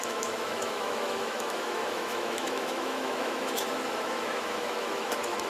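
Steady hiss of room noise with a few faint, light clicks as small rubber puzzle-eraser pieces and wheels are handled and pressed together.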